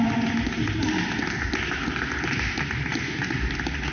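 Scattered applause from a small seated audience, irregular claps slowly dying down.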